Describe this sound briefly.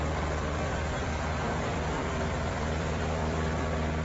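MerCruiser sterndrive boat engine running hard and steady as the boat heads out at speed, over the rush of water and wind.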